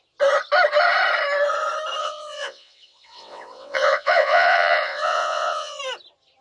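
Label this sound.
rooster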